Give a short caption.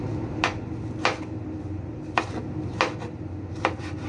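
Knife chopping on a cutting board.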